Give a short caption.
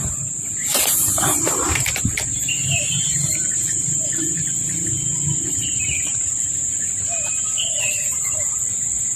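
Steady high-pitched insect drone from crickets or cicadas.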